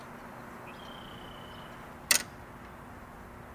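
A single sharp click from the yagi TV antenna's parts as it is handled, about two seconds in, over a steady low hiss of outdoor background noise.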